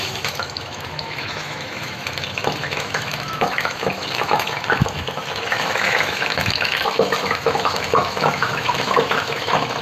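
Batter-coated ivy gourd slices deep-frying in hot oil as pieces are dropped in by hand: a steady sizzle with many small crackles and pops. It gets louder around five and a half seconds in, when a fresh handful goes into the oil.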